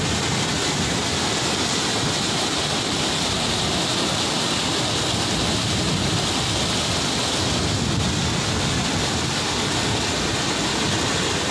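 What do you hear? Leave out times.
Muddy floodwater rushing steadily down a swollen stream channel, with a few soft gusts of wind on the microphone.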